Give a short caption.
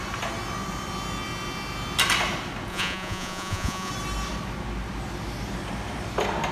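Cat 2ET4000 electric forklift maneuvering.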